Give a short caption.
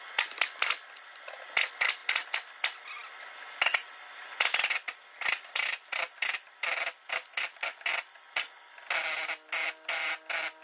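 Impact gun run in many short bursts, running up the nuts on a leaf spring's U-bolts.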